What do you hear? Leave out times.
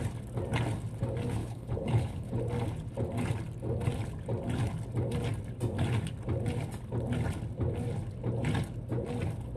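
Consul 16 kg top-load washing machine agitating a sudsy load of socks.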